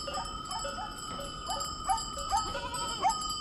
Montargil, Ponte de Sor Municipality, Portugal - goats and dogs-alentejo
Goat bells and dogs barking, Foros do Mocho, Montargil, mono, rode NTG3 shotgun, Fostex FR2 LE